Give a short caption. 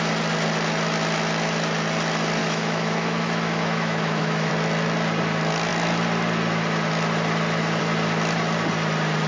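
Mighty Mite band sawmill's engine running steadily under load as its band blade cuts a slab off a yellow cedar log.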